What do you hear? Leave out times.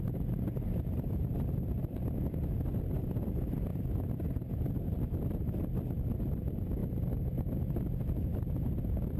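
Indian cruiser motorcycle cruising steadily at highway speed: an even, low engine drone mixed with heavy wind rush on the microphone.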